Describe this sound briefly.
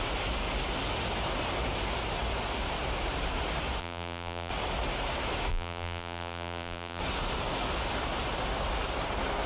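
Steady rain falling.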